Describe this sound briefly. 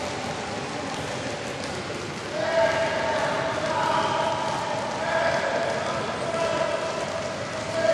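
Basketballs bouncing on a hard court, with voices in the background.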